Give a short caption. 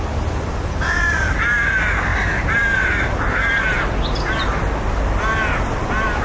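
Rook cawing: a series of harsh caws.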